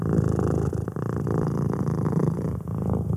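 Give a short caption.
Domestic cat purring steadily, with a few brief breaks.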